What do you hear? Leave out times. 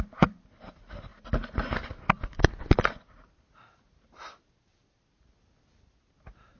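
Close handling noise on a bike-mounted action camera: a jacket sleeve rustling and scraping against the camera in four bursts, with sharp clicks and knocks of the camera housing being touched.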